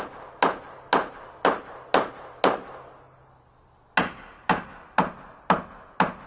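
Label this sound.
hammer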